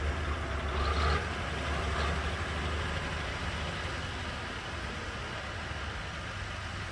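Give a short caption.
Komatsu crawler bulldozer's diesel engine running steadily.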